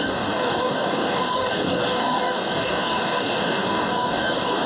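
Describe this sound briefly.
Covered hopper cars of a BNSF grain train rolling through a grade crossing: a steady rumble and clatter of wheels on rail.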